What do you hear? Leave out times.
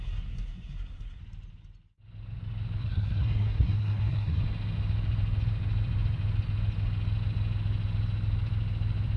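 John Deere tractor's diesel engine running steadily under load while pulling a potato planter.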